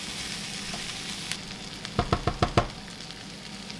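Beef strips, capsicum and onion sizzling in a non-stick frying pan as a spatula stirs them through grated cheese and parsley, with a quick run of five or six sharp knocks of the spatula on the pan a little past halfway.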